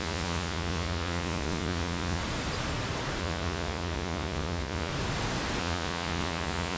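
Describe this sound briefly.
Waterfall and white-water torrent rushing through a rocky gorge: a steady, even wash of water noise.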